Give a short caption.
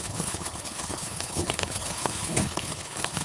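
Consumer firework cake going off: a dense, irregular run of crackling pops as its shots burst low in the air.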